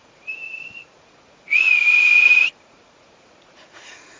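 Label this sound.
marmot whistle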